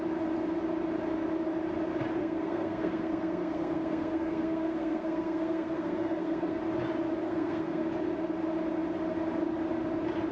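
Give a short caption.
Steady, loud drone of a docked ferry's machinery, a constant low hum with overtones, with a few short knocks over it.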